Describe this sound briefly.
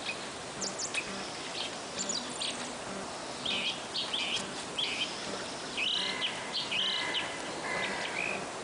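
Small birds chirping and calling on and off, short high notes scattered throughout.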